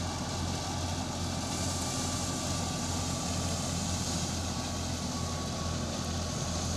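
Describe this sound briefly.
Tractor-powered wheat thresher running steadily while threshing wheat: a low engine hum under an even whirring noise, with a thin steady whine.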